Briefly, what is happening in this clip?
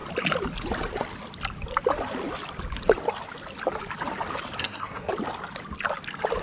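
Kayak paddle dipping into calm water stroke after stroke, with splashes and water dripping off the blades.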